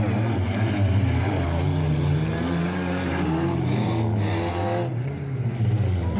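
Engines of several old wreck-race cars revving hard together on a dirt track, their pitch rising and falling as the drivers accelerate and lift. Around three and a half to four and a half seconds in, one car's engine climbs higher as it passes close, then falls away.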